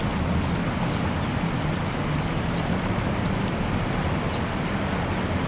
Liuchuan, Taichung City - In the middle of the river
Stream sound, Traffic Sound
Zoom H2n MS+XY
Taichung City, Taiwan, 6 September 2016